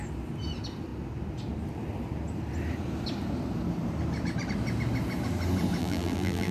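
A low engine and road rumble from a car on the road, swelling louder in the second half. Over it come a few short, high bird chirps, and a quick run of repeated chirps from about halfway through to near the end.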